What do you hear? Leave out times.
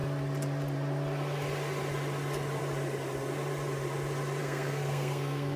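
Bobcat E10 mini excavator's diesel engine running steadily under hydraulic load while the arm digs and dumps soil. The engine's hum sags briefly a few times as the load comes on.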